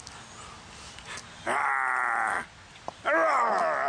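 A man growling and snarling like a monster: two loud growls, the first about halfway in and the second, falling in pitch, near the end.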